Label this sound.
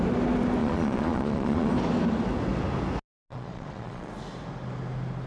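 electric train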